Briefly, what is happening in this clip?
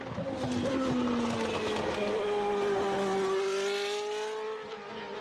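Naturally aspirated V8 formula race cars at speed on track, more than one at a time, their high-revving engine notes falling and rising in pitch as they go by and change speed.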